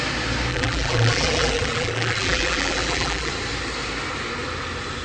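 Refuse collection lorry's engine running, swelling louder for about two seconds near the start and then settling, over a steady background hiss.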